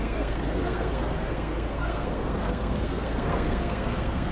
steps on the pavement, a losse metall plate and the church evening bells in the distance
soundmap d - social ambiences and topographic field recordings